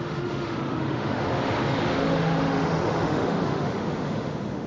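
Heavy flatbed truck loaded with hay bales driving past close by. Its engine and tyre noise swells to a peak about halfway through and then fades away.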